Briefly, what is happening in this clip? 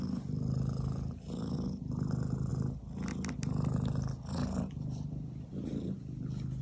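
Domestic cat purring steadily while being stroked.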